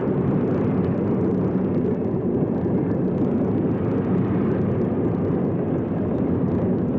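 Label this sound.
steam train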